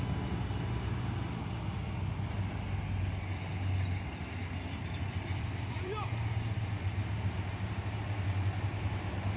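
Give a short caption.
Large diesel engine of a Hitachi EH1100 rigid mining haul truck running with a steady low drone.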